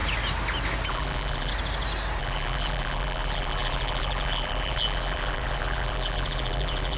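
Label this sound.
diesel locomotive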